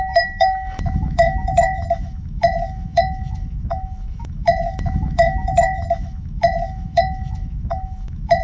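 A single livestock bell clanking irregularly, as from a grazing animal, with several strikes a second in bunches and short gaps between. Each strike rings briefly at the same pitch, over a low rumble.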